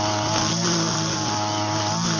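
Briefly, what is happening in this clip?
Mitsubishi brush cutter's small petrol engine running steadily with its nylon trimmer line spinning through grass, the engine note wavering slightly as the line meets the grass.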